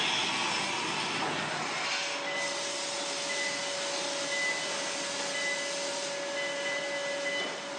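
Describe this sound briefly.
Forging-shop noise as red-hot steel is worked under a heavy forging press.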